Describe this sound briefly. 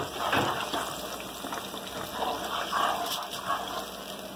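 Wet ground-onion paste bubbling and sizzling in hot oil in a frying pan, steady throughout. A wooden spatula stirs it, with faint scrapes and clicks now and then.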